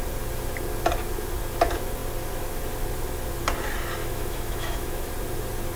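A metal spoon skimming foam off simmering chicken soup in a stainless steel pot, clinking lightly against the pot three times, over a steady low hum.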